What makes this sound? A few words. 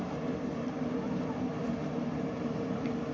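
chairlift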